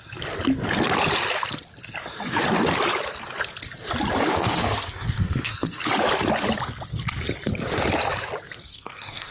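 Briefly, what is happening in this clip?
Oars dipping and pulling through the water as a rowboat is rowed.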